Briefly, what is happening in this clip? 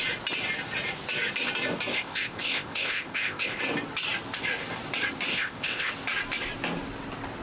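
Metal spatula clanking and scraping rapidly against a wok while stir-frying flat rice noodles over a gas burner, with the hiss of food frying.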